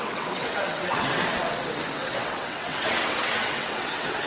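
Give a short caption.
Radio-controlled short-course trucks racing on a dirt track: a steady din of motor whine and tyre noise, with brief high whines that rise and fall as trucks accelerate and brake.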